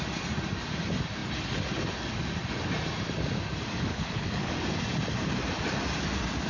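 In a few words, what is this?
freight train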